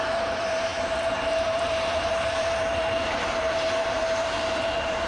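Airbus A330-200 jet engines on landing: a loud, steady rush of noise with a constant whine held on one pitch.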